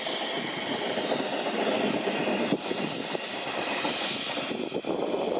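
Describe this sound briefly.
Steam rotary snowplow Xrotd 9213, built by SLM in 1910, working through deep snow, its steam cylinders driving the spinning wheel that throws the snow aside. The steady rushing, hissing din grows louder as it approaches.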